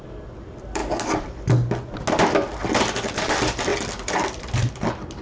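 Crinkly wrapper packaging of trading card packs being torn and handled: a quick, irregular run of crackles and rustles starting about a second in and dying away near the end.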